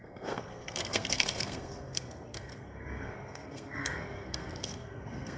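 Light metallic clinking and rattling of a wire grill basket as it is opened and the grilled fish pieces are lifted off it. The clicks come thickest about half a second in, then fall to scattered single clicks.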